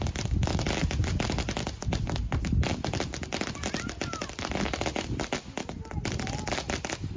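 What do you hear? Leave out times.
Consumer ground fireworks crackling and popping rapidly, with a quieter spell early on.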